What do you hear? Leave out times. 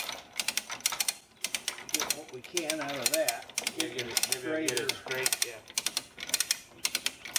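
Hand-ratchet come-along being worked under heavy load to drag a 4600-pound drill press across a trailer deck.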